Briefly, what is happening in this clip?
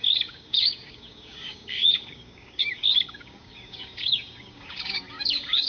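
Wild birds chirping and singing.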